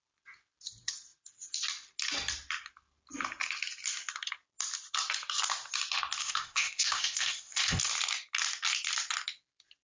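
Irregular crinkling and crunching with sharp clicks, in uneven runs with short pauses: food packaging and cookies being handled, as when preparing Oreos for Oreo balls.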